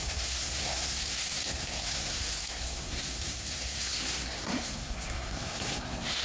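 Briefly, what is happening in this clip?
Long grass stalks rustling and crackling as they are twisted and wrapped by hand into a tight bundle, with a few sharper snaps of stems.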